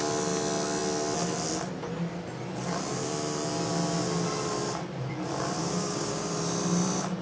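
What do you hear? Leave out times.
Small homemade DC motor running steadily, its coil rotor spinning with a steady buzzing whine from the paperclip brush contacts.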